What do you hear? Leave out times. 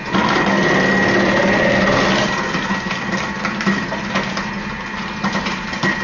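Thermomix TM6 motor running with its cutter attachment, grating carrots on the thick-grate setting.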